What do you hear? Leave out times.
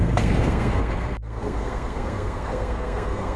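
Passenger train running, heard from inside a sleeper coach: steady running noise from the carriage.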